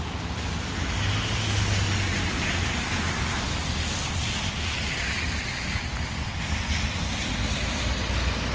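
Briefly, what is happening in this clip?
A vehicle passing on a wet road.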